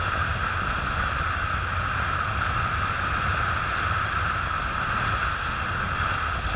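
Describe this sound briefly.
Wind rushing over a camera mounted on the outside of a moving Audi R8, with a steady low road rumble beneath.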